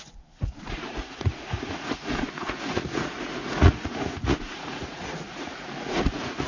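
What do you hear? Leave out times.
Nylon sleeping bags rustling and crinkling as they are spread out and handled.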